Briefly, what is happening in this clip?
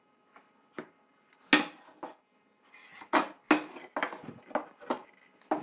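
Wooden boards being handled and set down on a wooden workbench: a series of irregular wooden knocks and clatters.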